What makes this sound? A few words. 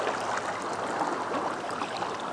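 waves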